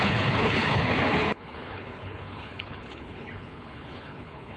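A KTM electric passenger train passing at close range, a loud steady rushing rumble. It cuts off abruptly about one and a half seconds in, leaving a much quieter steady outdoor background.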